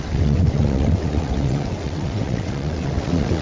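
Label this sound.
rain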